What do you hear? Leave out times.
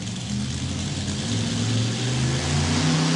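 Mini rod pulling tractor's Rodeck V8 engine running at the starting line.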